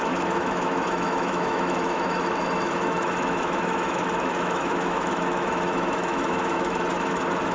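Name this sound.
lathe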